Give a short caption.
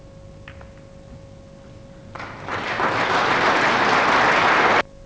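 Snooker audience applauding.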